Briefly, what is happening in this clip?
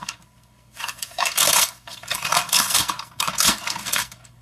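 Packaging being handled and opened.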